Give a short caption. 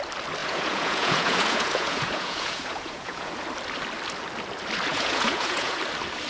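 Waves breaking and washing back over a pebble beach.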